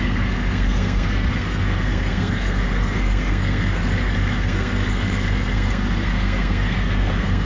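Freight train hauled by two E652 electric locomotives approaching in the distance: a steady low rumble without breaks.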